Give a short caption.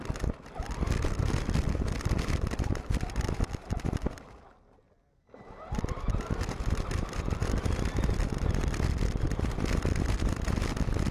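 Loud onboard noise of a Traxxas Telluride 4x4 RC truck driving over gravel: tyres and chassis rattling on loose stones, with the motor's whine rising and falling with speed.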